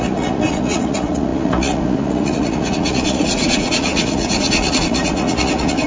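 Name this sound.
pencil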